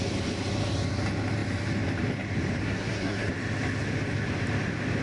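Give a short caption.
Passenger carriage running over jointed track, its bogie wheels clicking over the rail joints with a steady rattle.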